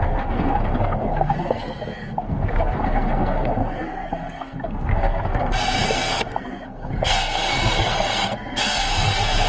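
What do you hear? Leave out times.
Hydraulic chainsaw running underwater on a hydraulic supply of about 4 gallons per minute, with a steady whine and a harsh hiss as it cuts into submerged timber.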